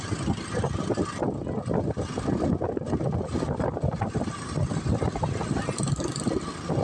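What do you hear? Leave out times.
Motorcycle tricycle riding along a road: its engine runs steadily under loud, continuous wind and road noise buffeting the microphone.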